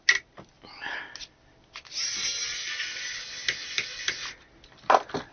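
Pen-style cordless electric screwdriver running for about two and a half seconds, driving out the screw of a multimeter's battery cover. It is framed by a few light plastic clicks, with a quick run of clicks near the end.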